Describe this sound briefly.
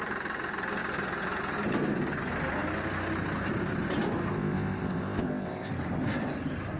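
New Holland 3630 TX Super tractor's three-cylinder diesel engine with inline fuel-injection pump, running steadily at idle.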